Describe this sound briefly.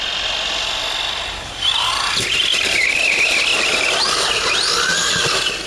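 Brushless electric motor of a radio-controlled Traxxas Stampede 4x4 truck on a 3S LiPo whining as it is throttled up and down, the pitch rising and falling with each burst of speed.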